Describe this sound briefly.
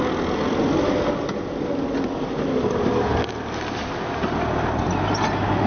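Kubota M6040SU tractor's diesel engine running steadily under load while pulling a plow through dry soil.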